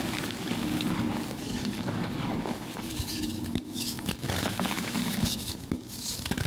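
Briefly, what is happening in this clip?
Reformed gym chalk being crushed by hand, crumbling with a continuous fine crackle and three sharp snaps.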